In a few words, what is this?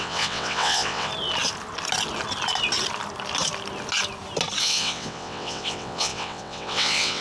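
spoon and pot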